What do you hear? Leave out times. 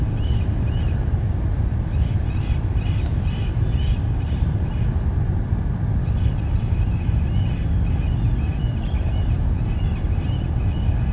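Outdoor ambience: a steady low rumble under rapid, repeated high chirping calls from wildlife, which go on with a couple of brief pauses.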